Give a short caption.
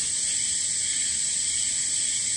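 Steady, high-pitched insect drone.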